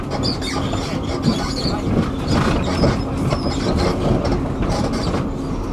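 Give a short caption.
A Rome line 3 tram running along its track, heard on board: a steady rumble of wheels on rails with a few short clicks.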